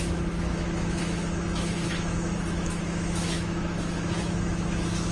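Sharp domestic microwave oven running with a steady hum while it heats a crucible to melt silver.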